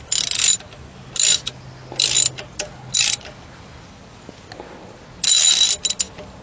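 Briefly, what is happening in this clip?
Socket ratchet clicking in about eight short strokes with pauses between.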